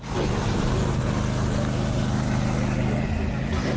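Fire truck engine running steadily, a low even drone under a steady hiss.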